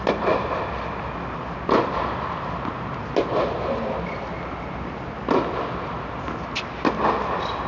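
Tennis ball struck by rackets and bouncing in a rally on an indoor hard court: a sharp pop about every one and a half seconds, each ringing briefly in the hall.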